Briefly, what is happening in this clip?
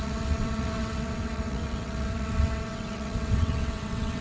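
Steady propeller hum of a DJI Mavic Air 2 quadcopter hovering, its pitch wavering slightly, with wind rumbling on the microphone.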